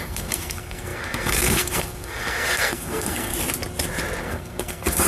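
Box cutter slitting the packing tape along the top seam of a cardboard box: scratchy rasps of the blade through tape and cardboard, in several short strokes, the longest and loudest near the end.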